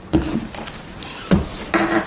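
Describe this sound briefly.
Handling noises close to a desk microphone as eyeglasses are taken from a hard case and put on: a scattering of clicks and knocks.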